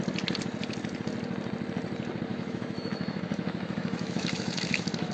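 Water poured from a small pot splashing onto a statue, with short spatters and a brighter splash about four and a half seconds in. A steady, low mechanical hum runs underneath.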